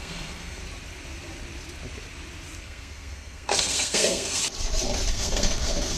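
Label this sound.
boiling syrup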